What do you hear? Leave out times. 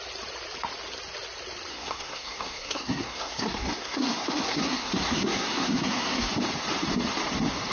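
Missouri Fox Trotter mare's hooves striking rock and splashing through a shallow creek.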